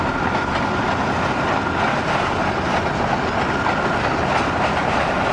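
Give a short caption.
Freight train of tank and hopper cars rolling past over a trestle: a steady rumble and rattle of wheels on the rails.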